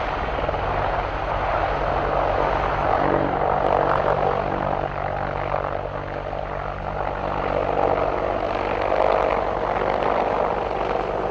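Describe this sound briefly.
AH-64 Apache attack helicopter hovering and manoeuvring low: steady noise from its rotors and twin turboshaft engines. The noise swells and eases several times as the helicopter turns and moves.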